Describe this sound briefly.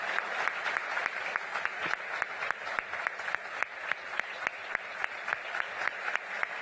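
Applause.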